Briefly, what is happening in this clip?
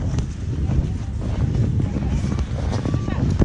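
Wind buffeting the camera microphone, a low rumble that grows louder, with faint voices in the background.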